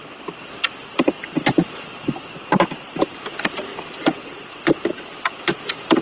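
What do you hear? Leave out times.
Pliers twisting surface-mount electrolytic capacitors off a Macintosh Classic II logic board: a string of small, irregular clicks and snaps of the metal tool on the parts and the board.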